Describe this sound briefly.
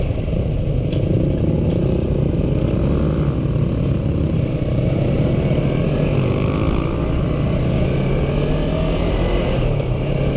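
Yamaha R3 motorcycle's parallel-twin engine running on the move, its pitch rising and falling repeatedly with throttle and gear changes, over a steady low rumble.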